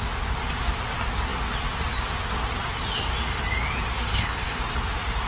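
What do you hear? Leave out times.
Steady rain falling.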